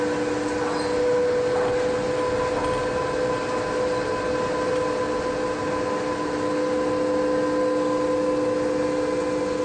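Von Roll MkIII monorail car travelling along its beam, heard from inside the car: a steady electric hum with two notes over constant running noise, the lower note starting just before and holding throughout.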